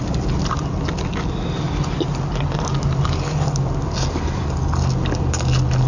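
A person biting into and chewing a double burger with bacon: close-up wet chewing with small crunches and clicks. A steady low hum runs underneath and grows stronger about five seconds in.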